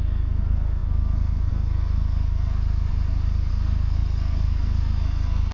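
Audi S3's turbocharged four-cylinder idling with a steady low rumble; the sound cuts off abruptly near the end.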